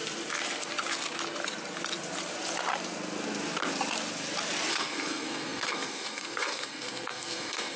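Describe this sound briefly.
Potting soil mixed with rice husks being stirred and scooped in a plastic basin with a small hand trowel.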